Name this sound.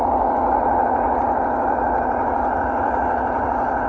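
RC truck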